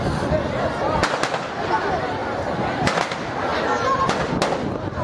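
Firecrackers going off in a burning New Year's effigy: about seven sharp cracks at irregular intervals, some in quick pairs, over the crackle of the fire and the chatter of voices.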